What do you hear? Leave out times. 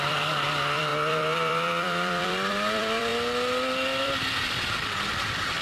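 Two-stroke Hirth kart engine heard on board under racing load.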